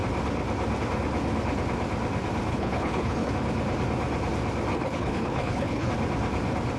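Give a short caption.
A tour boat's engine running steadily as the boat travels along the water: an unbroken engine drone with a few constant tones.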